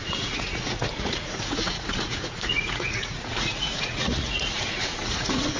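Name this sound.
banana leaves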